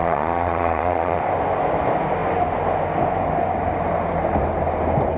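GAZ-66 four-wheel-drive truck's engine running steadily as the truck drives through deep mud and passes close by.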